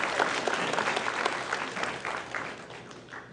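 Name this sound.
applause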